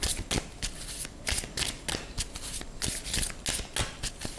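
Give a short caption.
Tarot deck being shuffled by hand.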